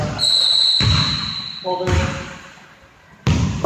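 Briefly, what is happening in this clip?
Basketball dribbling and bouncing on a hardwood gym floor, sharp repeated bounces echoing in the hall, mixed with short high sneaker squeaks from players moving on the court.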